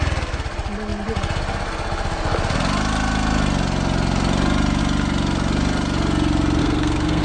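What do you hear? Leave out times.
Bajaj Platina 100cc single-cylinder four-stroke motorcycle engine running while riding a rough dirt track.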